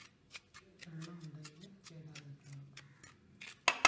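Wooden spatula scraping and tapping against a metal pan while stirring ground spice powder, several short scrapes a second, with a louder clatter near the end.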